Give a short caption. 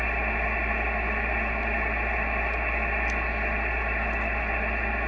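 ICOM IC-7300 HF transceiver receiving on lower sideband in the 80-metre band: a steady hiss of band noise from its speaker, with a low hum under it.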